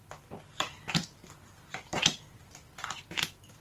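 A deck of fortune-telling cards being shuffled and dealt out onto a cloth-covered table: a string of soft, irregular snaps and clicks, the strongest about two and three and a half seconds in.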